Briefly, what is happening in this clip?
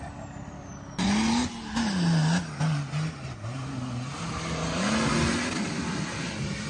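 Nissan Patrol's swapped BMW M57 straight-six turbodiesel revving hard under load, its pitch rising and falling again and again, with the tyres spinning in loose dirt on a steep climb.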